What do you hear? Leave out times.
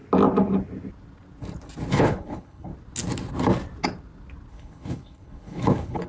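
Chef's knife dicing a tomato on a plastic cutting board.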